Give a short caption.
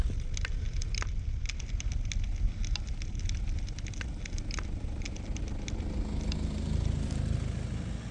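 A 4x4 SUV engine running as it drives slowly over leaf-littered forest ground, with revs rising and falling, and crackles from twigs and leaves under the tyres.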